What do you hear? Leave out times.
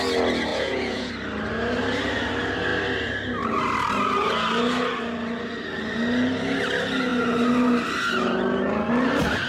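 Car doing donuts: tyres squealing and sliding under wheelspin while the engine revs up and down.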